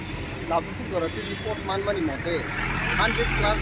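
A man speaking, in words the recogniser did not catch. From about three seconds in, a low engine rumble, like a passing road vehicle, rises underneath the voice.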